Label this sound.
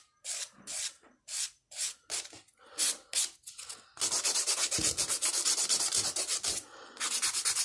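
nail file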